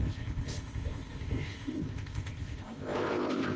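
A low, steady motor drone with an even pulse, under faint talk; a voice speaks louder near the end.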